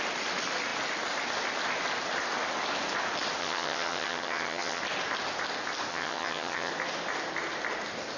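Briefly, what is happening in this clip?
Audience applauding.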